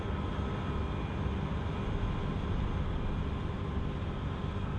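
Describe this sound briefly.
Claas Lexion 8900 combine harvester working under load in canola: its large MAN six-cylinder diesel, threshing rotors and straw chopper running together as a dense, loud machine noise with several steady high whining tones.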